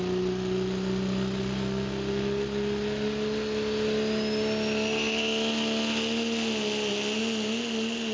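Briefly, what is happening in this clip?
Dodge Ram pulling truck's turbocharged Cummins inline-six diesel under load on the sled.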